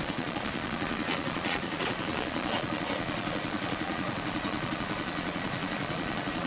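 An engine running steadily at idle with a fast, even pulse, with a few light knocks about a second or two in, fading out at the end.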